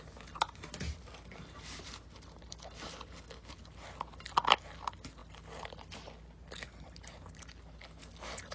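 A pet crunching and chewing dry kibble, crushed fine, from a stainless steel bowl, with scattered sharp clicks. The loudest clicks come about four and a half seconds in.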